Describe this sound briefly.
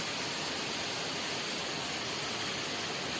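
Heavy typhoon rain falling without a break, an even hiss with no pauses or single drops standing out.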